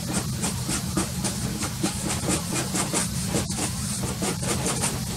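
Soft pastel stick scratching over gritty primer-coated matte board in quick short strokes, several a second, as dark marks are dabbed into the painting. A faint steady low hum runs underneath.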